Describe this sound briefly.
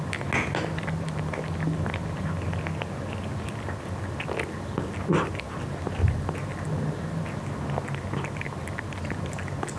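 A cat crunching dry kibble from a bowl.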